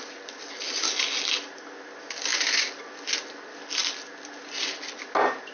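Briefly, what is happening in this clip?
Knife cutting an onion on a cutting board.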